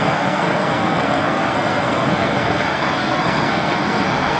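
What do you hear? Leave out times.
Handheld gas torch burning steadily while its flame heats a gel-filled heat-shrink wire connector.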